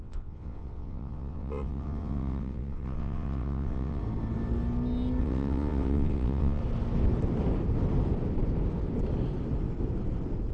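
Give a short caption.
Husqvarna motorcycle riding along a road, with heavy wind rush on the microphone.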